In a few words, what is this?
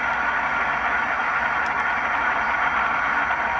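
model locomotive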